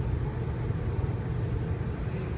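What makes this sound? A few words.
background rumble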